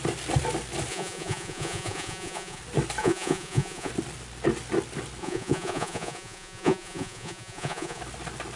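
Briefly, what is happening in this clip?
Powdered scouring cleanser shaken out of a cardboard can into a plastic bucket: irregular soft taps and patter as the can is jerked and the powder lands on the pile.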